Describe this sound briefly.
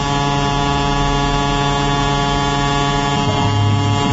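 Pen-style rotary tattoo machine (Xion Pen) running steadily while lining, a faint electric hum.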